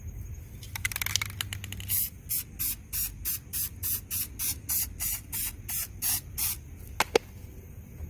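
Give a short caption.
Aerosol spray-paint can spraying.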